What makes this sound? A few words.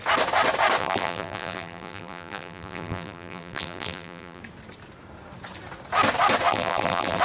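airsoft gun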